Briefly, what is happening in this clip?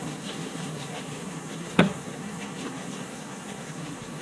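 Paintbrush dabbing and scrubbing acrylic paint onto a painting surface: faint, irregular scratchy taps.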